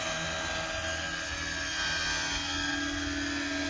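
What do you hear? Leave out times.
Radio-controlled Roban Bell 429 scale model helicopter in flight, its drive giving a steady high whine.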